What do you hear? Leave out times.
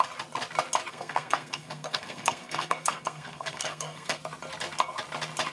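A spatula scraping and clicking against a metal pot as crushed shallots with curry leaves and mustard seeds are stirred over a low flame, wilting.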